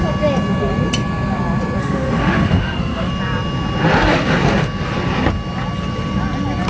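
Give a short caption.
Boeing 737-800 cabin at the gate during boarding: a steady low hum with a faint high whine, and soft passenger chatter.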